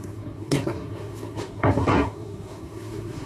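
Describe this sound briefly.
A few light knocks and clicks.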